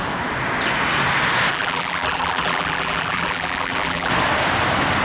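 Street traffic noise: a steady rush of passing vehicles' tyres and engines that swells about half a second in and then holds.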